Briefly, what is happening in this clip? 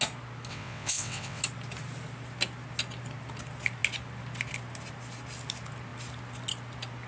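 Plastic Gundam model-kit parts being detached from their runner: scattered sharp clicks and snaps of plastic, with handling of the pieces, over a low steady hum.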